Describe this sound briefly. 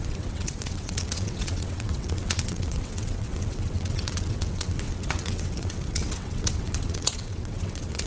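Fire crackling: frequent sharp irregular crackles and pops over a steady low rumble of burning.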